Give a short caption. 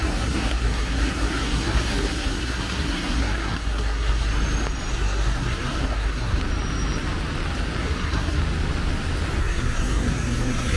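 Steady city street traffic: cars and buses passing on wet roads, with a constant low rumble and tyre and rain hiss.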